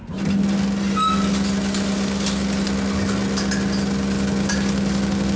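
A steady low mechanical hum, with light clinks and ticks scattered over it.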